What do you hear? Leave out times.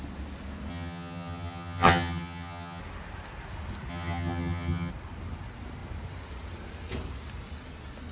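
Cabin noise of a 1986 Jeep Grand Wagoneer with its AMC 360 V8 while driving: a loud, steady low rumble.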